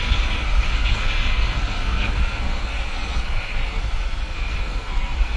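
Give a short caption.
Peugeot 103 moped's 50cc single-cylinder two-stroke engine running on the move, its pitch rising and falling gently with speed, under heavy wind noise on the microphone.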